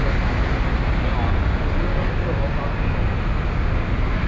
Group of young people chatting, Traffic Sound
Please turn up the volume
Binaural recordings, Zoom H4n+ Soundman OKM II
Hualien County, Taiwan, 24 February 2014, 15:51